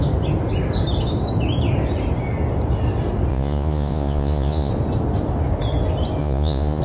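Steady outdoor wind and ambient noise, with scattered short, high-pitched calls through it.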